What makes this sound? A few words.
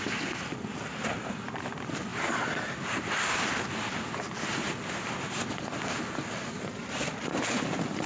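rustling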